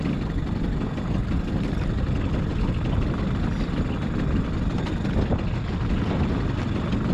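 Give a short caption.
Outboard motor of a small open aluminium boat running steadily at sea, with wind and water noise on the microphone.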